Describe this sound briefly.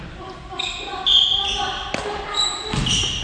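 Family badminton doubles rally in a large, echoing sports hall: a string of sharp racket-on-shuttlecock hits and footfalls, with sneakers squeaking on the wooden floor. Players' voices are heard a few times.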